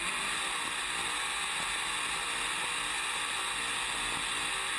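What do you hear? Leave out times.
Dirt late model race car's V8 engine running hard at racing speed, heard from inside the cockpit.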